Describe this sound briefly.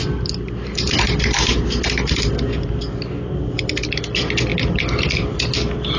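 Several short runs of quick, small clicks as a hand tool turns the bolts of an engine's lower cover.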